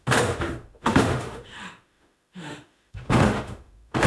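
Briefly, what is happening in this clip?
An interior door being smashed through from the other side.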